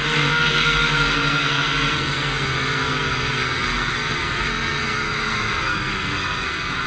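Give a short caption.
Snowmobile engine running under way, a steady drone that eases slightly in loudness.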